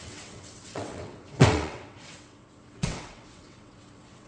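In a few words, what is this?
knocks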